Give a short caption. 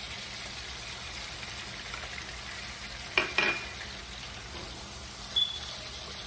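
Onions, tomato and peppers frying in oil in a skillet with a steady sizzle, stirred with a wooden spatula.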